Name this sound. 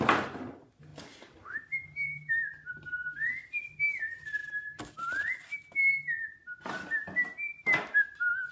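whistling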